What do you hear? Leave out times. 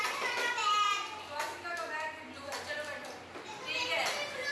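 Young children's voices talking and calling out, several at once.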